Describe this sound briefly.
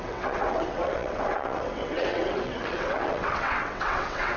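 Indistinct voices talking in the background at a low level, with no clear words.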